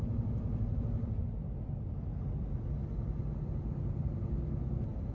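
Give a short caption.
Kenworth T680 semi-truck's diesel engine and road noise heard from inside the cab at highway speed.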